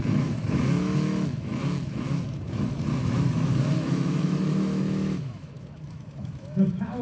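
Moki 250cc radial engines of giant-scale RC warbirds running on the runway, their pitch rising and falling with the throttle. The sound drops away sharply about five seconds in.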